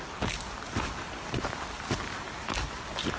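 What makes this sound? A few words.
footsteps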